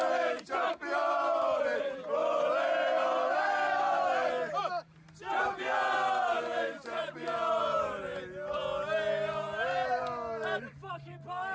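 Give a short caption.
A group of footballers chanting together in loud, drawn-out sung phrases, each sliding down in pitch, with brief breaks between them.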